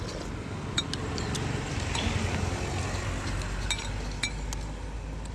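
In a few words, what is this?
eating utensils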